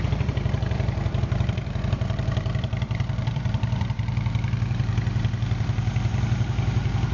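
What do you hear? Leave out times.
2015 Harley-Davidson Street Glide Special's V-twin idling steadily through its aftermarket Rinehart exhaust.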